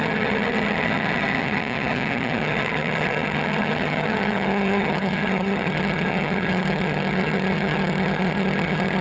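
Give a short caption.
Vintage race car engine heard from on board under hard acceleration, its pitch climbing slowly through a long pull.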